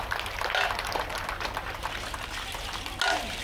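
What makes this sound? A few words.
leg rattles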